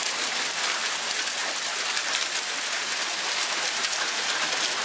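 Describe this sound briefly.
Hail mixed with heavy rain pelting down on the porch, lawn and street: a dense, steady hiss with fine sharp ticks all through it.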